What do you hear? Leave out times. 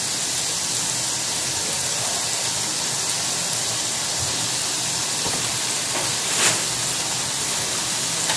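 Urad dal imarti batter deep-frying in hot oil: a steady sizzle that grows slightly louder, with a few small pops.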